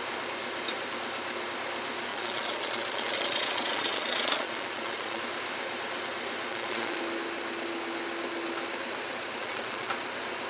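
Steady engine running, powering a Kesla 203T timber crane. A louder hissing, rattling stretch comes about two seconds in and stops suddenly at around four and a half seconds, and a steady hum strengthens near the end.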